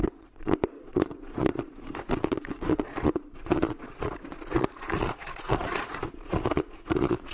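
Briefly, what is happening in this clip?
Hard clear ice being bitten and chewed close to the microphone.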